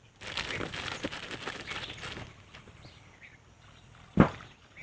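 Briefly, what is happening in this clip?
Handling noise while a chainsaw is refuelled from a plastic fuel jug, engine off.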